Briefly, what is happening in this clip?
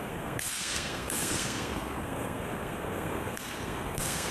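Snap poppers (bang snaps) cracking one at a time at irregular intervals, about a dozen sharp pops, some in quick pairs, over a steady hiss.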